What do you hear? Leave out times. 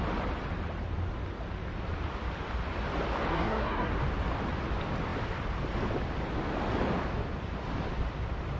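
Water washing and rushing in waves, with wind buffeting the microphone.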